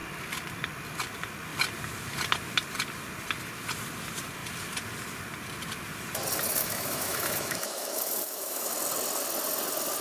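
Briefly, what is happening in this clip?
A knife whittling a wooden spoon by hand, carving and scraping the wood in short strokes.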